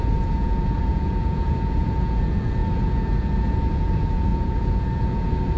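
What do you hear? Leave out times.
Airbus A320 taxiing on one IAE V2500 engine, heard inside the cabin: a steady rumble with a steady high hum over it.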